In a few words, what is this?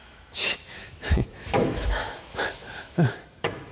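car hood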